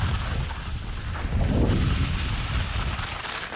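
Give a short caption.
Wind buffeting an action camera's microphone during a downhill ski run, along with the hiss of skis sliding on packed snow. The hiss swells and fades through the turns.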